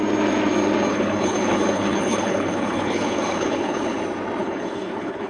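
Aircraft engine drone, steady and dense, that comes in suddenly and slowly fades away.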